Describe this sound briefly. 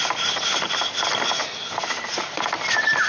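Hands pressing and kneading dough on a wooden pastry board, heard as scattered sharp knocks.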